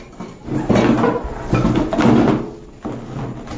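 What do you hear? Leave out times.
Plastic jars, lids and blade units of a bullet mixer grinder being handled and set down on a table, with a cardboard box moved.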